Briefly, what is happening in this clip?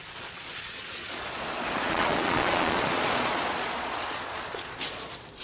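Surf on a shingle beach.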